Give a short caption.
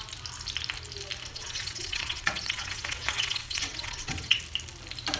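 Pork lumpia frying in hot oil in a stainless skillet: a steady sizzle full of crackles and pops, with metal tongs clicking against the pan as the rolls are turned.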